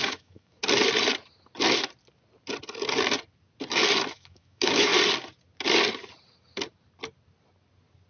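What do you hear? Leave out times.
Repeated scraping of a hand scooper through alpaca droppings and stall bedding while mucking out.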